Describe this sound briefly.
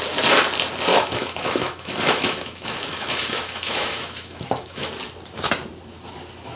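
Crinkling of the packet of a new pair of tights as it is opened and the tights are pulled out.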